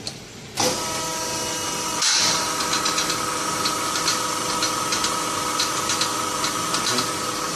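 A hose-making bench machine is switched on about half a second in and runs with a steady mechanical hum. About a second and a half later there is one sharp clank, followed by scattered light clicks.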